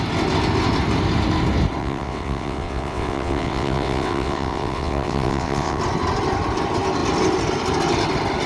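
Yardmax tracked power barrow's small gasoline engine running steadily while the machine crawls along on its rubber tracks, in third, its highest and fastest gear.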